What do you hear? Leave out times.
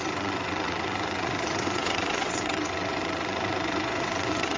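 8mm cine film projector running steadily.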